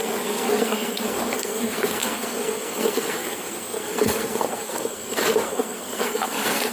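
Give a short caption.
A flying insect buzzing close by with a wavering drone, over a steady high-pitched insect whine. About six sharp clicks are scattered through it.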